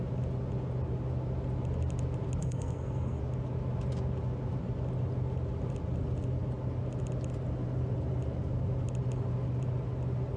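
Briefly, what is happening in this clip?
Lifan X60 SUV cruising at highway speed, heard inside the cabin: steady engine and tyre noise with a low drone.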